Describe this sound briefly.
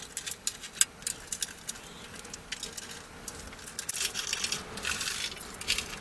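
Scattered light clicks and small metallic rattles as a chrome trim strip is fitted and fastened by hand onto a Chevrolet C10 steel tailgate.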